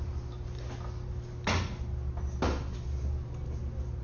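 Two sharp knocks about a second apart, over a steady low hum.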